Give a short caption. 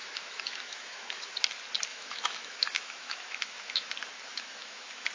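Brown mackerel tabby cat licking a soft paste treat off a small plate.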